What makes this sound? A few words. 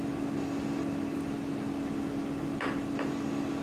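spoon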